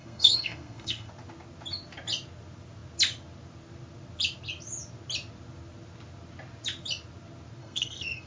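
Small pet parakeets chirping: a dozen or so short, high chirps at irregular intervals, a few sliding quickly in pitch, with one curved up-and-down call about four and a half seconds in.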